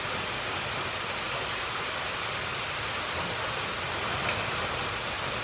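Steady, even hiss of background room noise, with a single faint click about four seconds in.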